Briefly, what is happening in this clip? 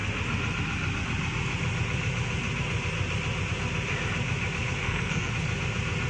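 Sumitomo SH350 excavator's six-cylinder Isuzu diesel running steadily, heard from inside the cab as a dense low pulsing. It is running on failing injectors: numbers 5 and 6 dead and 1 to 4 dribbling instead of spraying, the cause of its thick black smoke and low power.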